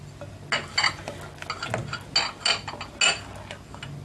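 A spatula stirring a liquid cake batter of melted butter, eggs and sugar in a glass mixing bowl, knocking against the glass in about five sharp, ringing clinks, the loudest about three seconds in.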